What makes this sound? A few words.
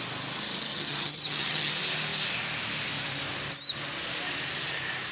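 sunbird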